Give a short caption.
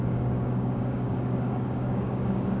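Car engine and road noise heard from inside the cabin, a steady drone with a few low hum tones, as the car drives uphill on a highway.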